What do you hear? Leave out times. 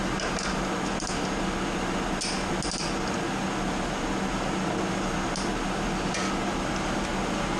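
Metal hand tools (sockets, a ratchet and wrenches) clinking and clicking against each other as they are handled on a rubber tool tray. About a dozen sharp clinks come at irregular intervals.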